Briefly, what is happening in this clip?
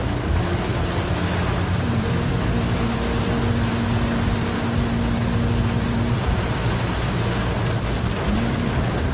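Heavy rain pelting a moving car's windshield and body in a tropical downpour, a steady dense hiss with a low hum underneath.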